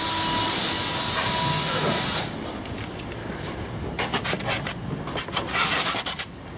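Wooden shipping crate being unpacked: wood and polystyrene foam packing scraping and rubbing. A steady scrape runs for about the first two seconds, and a quick run of sharp scrapes follows from about four to six and a half seconds in.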